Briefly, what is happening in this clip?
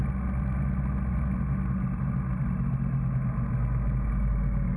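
Motorcycle engine running steadily on the move, mixed with the engines of a pack of other motorcycles.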